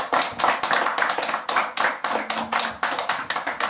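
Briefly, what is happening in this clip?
A small group of people clapping, with the separate claps distinct rather than a smooth roar of applause.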